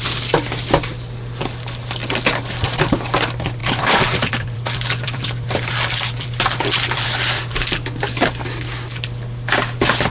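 Packs and cards from a box of 2009 Topps Platinum football being unwrapped and handled: wrapper crinkling and tearing with scattered sharp clicks and taps, over a steady low hum.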